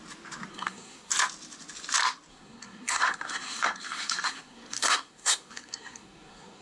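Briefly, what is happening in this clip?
Hands handling a DJI Mavic Mini drone: irregular small plastic clicks, snaps and rustling as it is turned over and its parts are worked.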